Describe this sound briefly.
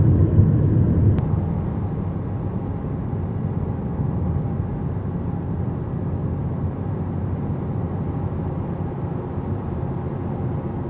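Steady road and engine rumble heard from inside a moving car.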